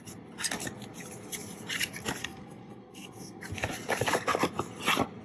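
Cardboard coin presentation box handled and its inner box slid out of the outer sleeve: soft, papery rubbing and scraping in short, scattered spells.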